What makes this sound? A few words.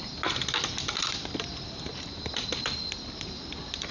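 sizzling skillet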